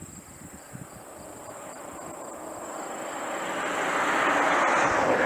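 Case IH 8230 combine and the tractor pulling the grain cart running while harvesting soybeans and unloading on the go, heard as a steady machinery noise that swells louder about three and a half to four and a half seconds in. A thin steady high whine sits over it.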